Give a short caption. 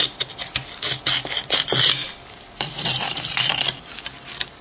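A utility knife blade scraping and prying crumbling, rotted leather and rust crust off a corroded metal belt buckle: a steady stream of dry, irregular scratches and small crackling snaps.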